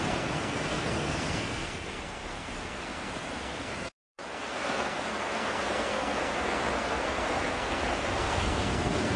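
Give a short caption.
Shinkansen bullet trains passing through a station at full speed: a loud, steady rushing noise of air and wheels, in several passes cut together.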